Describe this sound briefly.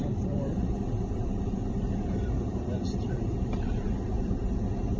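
Car engine idling in park, heard from inside the cabin as a steady low rumble with a constant hum. Faint voices come and go over it.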